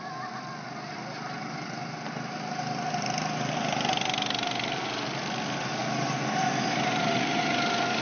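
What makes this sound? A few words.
go-kart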